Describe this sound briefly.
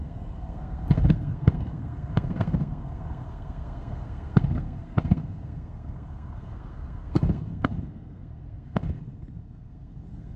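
Fireworks display.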